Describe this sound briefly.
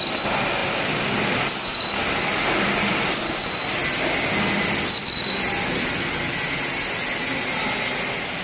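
Bottom-gusseting bubble envelope making machine running.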